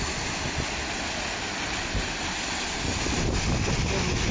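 Fountain jets splashing into a stone basin, heard as a steady hiss of water over a low, uneven rumble.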